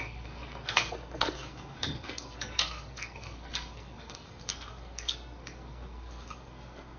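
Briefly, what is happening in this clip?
A person chewing food close to the microphone, lips smacking.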